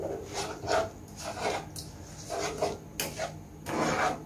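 A spoon scraping and stirring through liquid caramel of brown sugar, syrup and melting butter in a nonstick frying pan, in a series of short strokes about two a second.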